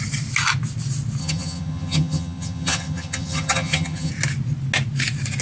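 A hair clip set and its paper card packaging being handled by hand: light rustling with scattered small clicks, a few sharper ones about half a second in and again about four and a half seconds in.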